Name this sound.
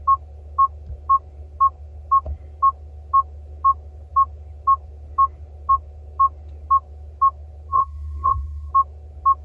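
car warning beeper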